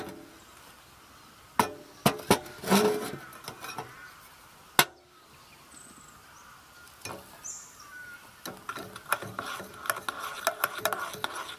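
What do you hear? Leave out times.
A metal spoon clinking and scraping in an enamel camping mug and knocking on a steel stove top, in a string of separate sharp clinks.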